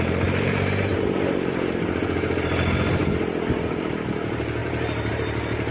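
Ursus 3512 tractor's three-cylinder diesel engine running steadily while driving along in fourth gear, heard from the driver's seat.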